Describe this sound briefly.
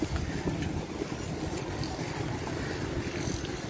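Low, steady rumble of slow-moving cars along the road, mixed with wind buffeting the microphone.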